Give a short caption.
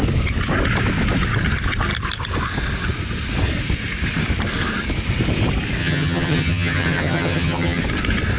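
Wind buffeting the microphone over a steady rumble of mountain bike tyres rolling on dirt singletrack, with frequent sharp clicks and rattles from the bike over bumps.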